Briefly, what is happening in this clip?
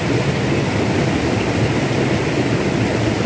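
Shallow stream rushing over rocks, a steady even wash.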